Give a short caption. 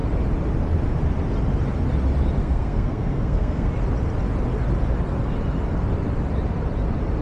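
Steady city street noise: a low rumble of traffic with an even hiss over it.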